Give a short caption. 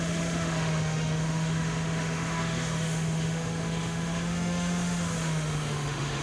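A minivan's engine held at high revs as its wheels spin in deep mud, the pitch wavering slightly as it strains.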